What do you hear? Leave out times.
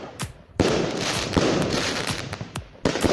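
Aerial fireworks going off in quick succession.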